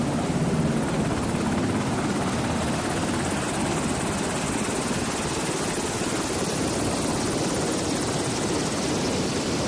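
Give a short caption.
Helicopter turbine engines and rotor running, a loud steady drone.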